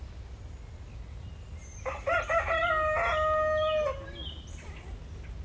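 A rooster crowing once: a single call of about two seconds that wavers at first, then holds its pitch and drops away at the end.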